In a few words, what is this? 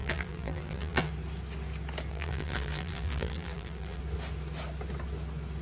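plastic wrap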